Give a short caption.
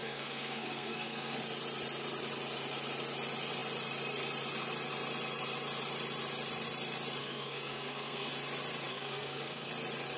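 Woodland Mills HM122 portable bandsaw mill cutting through sycamore: its 7 hp Kohler engine runs steadily at working speed while the band blade saws along the slab.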